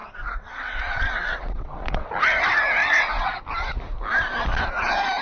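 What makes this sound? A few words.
hog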